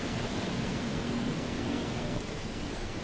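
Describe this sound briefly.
Steady rushing noise with no pattern, with a few faint, very short high chirps scattered through it.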